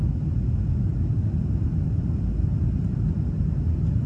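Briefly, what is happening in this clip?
Steady loud cabin rumble of a Boeing 777-300ER's GE90 jet engines and airflow as the airliner climbs out after takeoff, heard from a window seat.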